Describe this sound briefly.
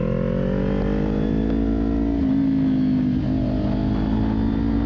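Kawasaki Ninja 400's parallel-twin engine heard from on board, its pitch rising and falling with the throttle as the bike is ridden round a twisty track.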